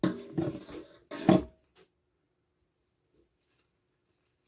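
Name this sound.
cat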